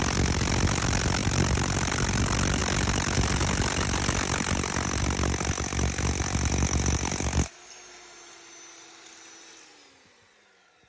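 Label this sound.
jackhammer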